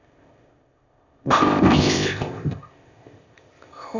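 A bowling ball crashing into the pins, a loud sudden clatter about one and a half seconds in that dies away over about a second.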